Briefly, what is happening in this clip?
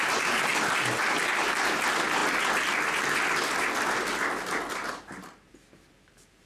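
Audience applauding to welcome a speaker invited to the podium.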